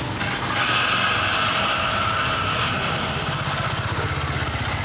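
A motorbike engine running close by, a steady low, fast-pulsing hum that grows a little louder toward the end.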